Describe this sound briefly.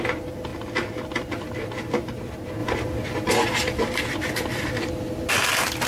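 Hand-handling noises: scattered light clicks and taps as printed photos and small clips are handled and fastened onto a twine line.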